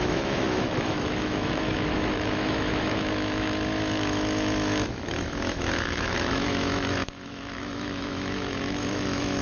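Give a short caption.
Sport quad's engine under hard throttle, rising and falling in pitch as the rider works through the gears on sand, with wind rushing on the helmet microphone.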